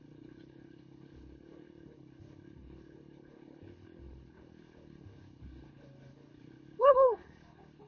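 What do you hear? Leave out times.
Motorcycle engine running steadily at low revs.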